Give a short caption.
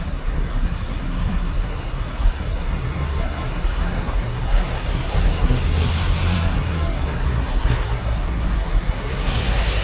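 Steady road traffic: the rumble of cars, buses and trucks passing close by, with two louder hissing rushes of passing vehicles in the later part.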